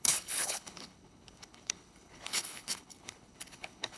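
Sticker pack wrapper torn open by hand: a loud rip lasting about half a second near the start, then softer crinkling of the wrapper and a few light clicks as the stickers are handled.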